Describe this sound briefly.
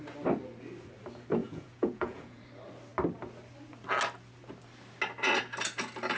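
Metal pole-arm fitting of an LED street light being handled and fitted onto the lamp housing: a series of light knocks and clicks of metal parts.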